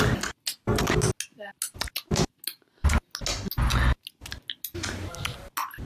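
Rapidly cut fragments of a girl's voice, each only a fraction of a second to about a second long. Abrupt gaps of dead silence fall between the cuts.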